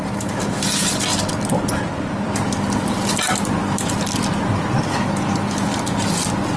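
A metal fork and spoon clink and scrape against a wire oven rack and crinkle the foil beneath it while sauced pork ribs are turned over. There are a handful of light, scattered clicks, the loudest about halfway through, over a low steady hum.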